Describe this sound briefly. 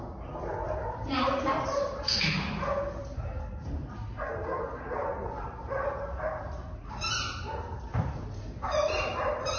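A dog whining and giving short, high yips now and then.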